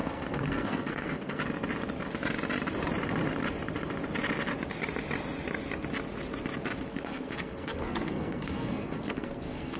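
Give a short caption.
100 W CO2 laser marking machine engraving a pattern into blue card stock: a steady stream of dense rapid clicking over a faint steady hum.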